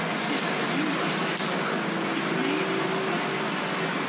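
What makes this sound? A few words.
plastic bag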